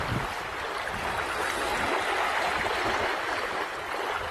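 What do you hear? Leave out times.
Small waves lapping and washing onto a sandy shore as a steady soft wash.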